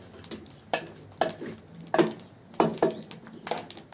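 Spoon stirring meat sautéing in a metal pot, knocking and scraping against the pot's sides: about five sharp clanks over four seconds.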